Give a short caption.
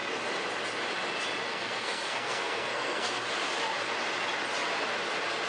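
Double-stack intermodal freight train's well cars rolling steadily past close by: a continuous loud rumble and clatter of steel wheels on the rails.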